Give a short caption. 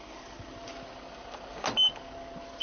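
A car being filled with diesel at a fuel pump: after some clicks and three short beeps.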